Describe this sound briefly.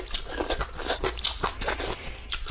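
Close-miked chewing and biting of food, a continuous run of sharp mouth clicks and smacks.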